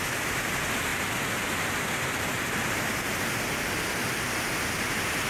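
River rapids rushing over rocks: a steady, even rush of white water.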